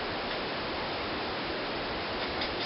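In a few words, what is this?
marker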